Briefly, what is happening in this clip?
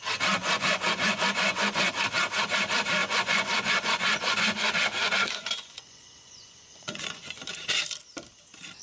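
Hand saw cutting through a peeled dead-tree pole in steady, rapid back-and-forth strokes.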